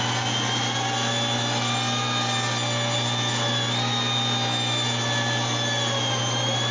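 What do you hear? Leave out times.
Table saw ripping a long board of hard maple with a freshly sharpened and cleaned blade.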